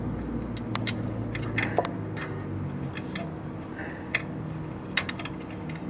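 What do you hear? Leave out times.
Irregular small metallic clicks and taps from handling a motorcycle throttle cable and its linkage at the carburetor, over a steady low hum.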